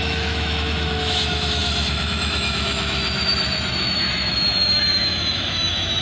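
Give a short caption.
WDG4 diesel locomotive's 16-cylinder EMD 710 two-stroke engine running as the locomotive moves along the track.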